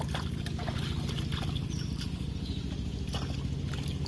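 Shallow muddy water splashing and trickling in small irregular bursts as hands and feet move through it to grab fish, over a steady low rumble.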